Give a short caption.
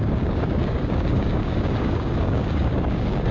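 Kawasaki 1400 Concours inline-four motorcycle engine pulling up through the revs.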